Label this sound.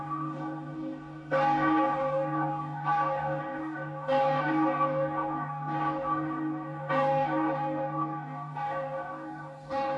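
church bell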